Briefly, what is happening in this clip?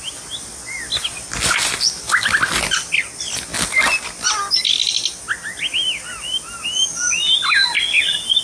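White-rumped shama singing and calling: a busy run of varied whistles, slurred chirps and short trills.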